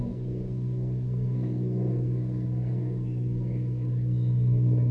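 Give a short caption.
Honey bees buzzing over an open hive during an inspection.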